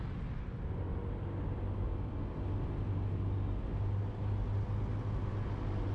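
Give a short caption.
Motorcycle engine running under way, with wind rushing past.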